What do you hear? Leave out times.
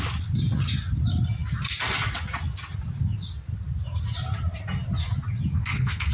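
Hand pruning shears snipping bare, woody grapevine canes during winter pruning.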